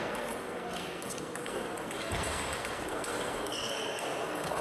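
Table tennis rally: a celluloid ball clicking off the players' paddles and bouncing on the table in quick repeated knocks, with chatter and other games going on in the hall behind.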